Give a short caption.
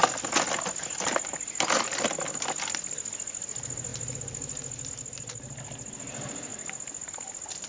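Plastic packaging and syringes being handled.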